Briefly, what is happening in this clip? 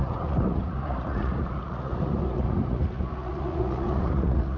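Road traffic on a nearby highway bridge: cars and trucks passing in a steady, continuous stream of tyre and engine noise with a low rumble.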